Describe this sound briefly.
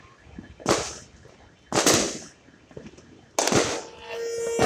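New Year fireworks and firecrackers exploding.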